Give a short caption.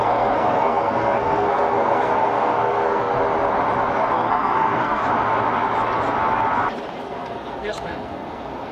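Helicopter turbine engine running steadily on the ground: a loud, steady whine over a hum.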